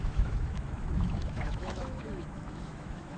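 Kayak paddling through shallow river water: paddle splashes and water lapping against the plastic hull, over a low rumble of wind on the microphone.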